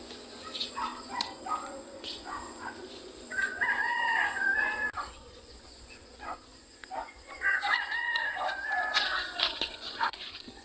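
Rooster crowing twice, each crow lasting a little under two seconds, with scattered short clicks between the crows.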